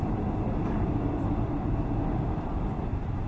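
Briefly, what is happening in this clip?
Interior of a Gyeonggang Line electric commuter train car, running.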